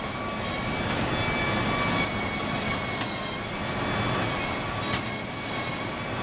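Steady industrial machinery noise: a constant rush with high, steady whining tones through it and now and then a brief hiss.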